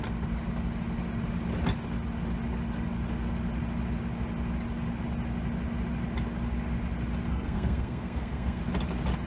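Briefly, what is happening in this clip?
Interior of a moving Scania OmniCity single-decker bus: the diesel engine drones steadily while the bus body and fittings knock and rattle over a bumpy road.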